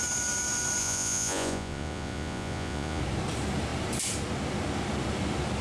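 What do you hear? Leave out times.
KiHa 40 diesel railcar's engine idling steadily while the car stands with its door open.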